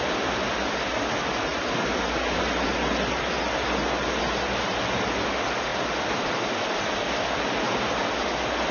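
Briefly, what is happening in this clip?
Hydro-Chem Systems automatic touchless truck wash spraying high-pressure water from its nozzles: a steady, rushing hiss of spray with no let-up.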